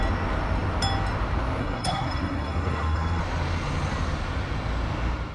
Rijeka, Croatia, Electro, Diesel - Electro, Diesel